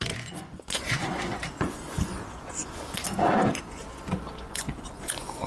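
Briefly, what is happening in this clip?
Close-miked chewing of a mouthful of bread, with wet mouth sounds and small crackles.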